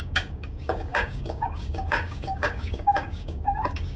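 Hand-pump pressure sprayer being pumped up: a run of quick plastic pump strokes, about two a second, each a sharp click with a short squeak. It is such a terrible noise.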